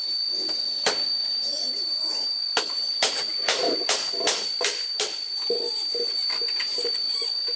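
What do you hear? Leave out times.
A steady high-pitched whine, with sharp knocks over it.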